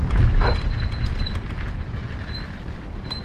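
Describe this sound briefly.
Bike tyres rolling over a gravel path.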